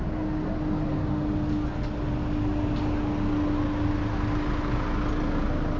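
Street traffic: a vehicle engine with a steady hum, with traffic noise swelling about two-thirds of the way through.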